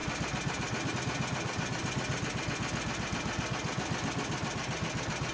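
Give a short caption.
Small gasoline inboard engine of an outrigger fishing boat running steadily with an even, rapid firing beat.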